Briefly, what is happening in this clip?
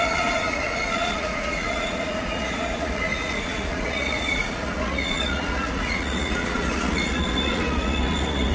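Loaded open freight wagons rolling past on the rails.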